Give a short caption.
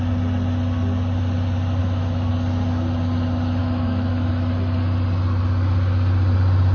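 Steady low engine-like hum from idling train equipment alongside the standing train.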